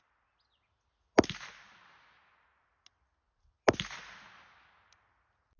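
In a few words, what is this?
rifle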